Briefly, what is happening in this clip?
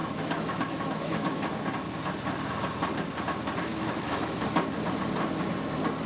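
Foam shredding machine running steadily on its small petrol engine, with a busy clatter of rapid ticks as foam is fed into the hopper.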